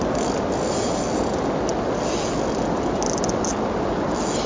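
Steady hiss of wind and rippling water, with a short run of fast, fine high ticks a little past three seconds in.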